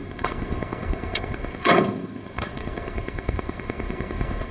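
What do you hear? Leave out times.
Smith & Wesson M&P15 AR-15 rifle firing slow, aimed single shots.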